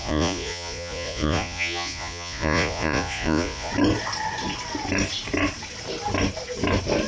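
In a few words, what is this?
pig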